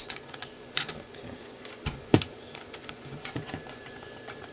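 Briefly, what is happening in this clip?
Irregular clicks and taps of the plastic casing and knobs of an M-Audio Fast Track Pro audio interface being handled and set down on a workbench during disassembly, over a steady low hum.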